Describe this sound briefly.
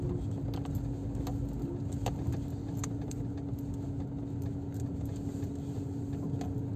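Car driving along a snow-covered rutted dirt track, heard from inside the cabin: a steady low rumble of engine and tyres with a steady hum, and frequent small rattles and clicks as the car rides over the ruts.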